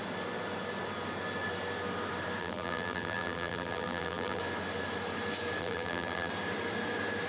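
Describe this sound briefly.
Korail Class 7300 diesel-electric locomotive pulling a passenger train away at low speed.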